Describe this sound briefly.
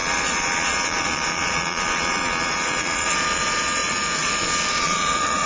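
Cordless electric hair trimmer running with a steady buzz as it trims a man's beard.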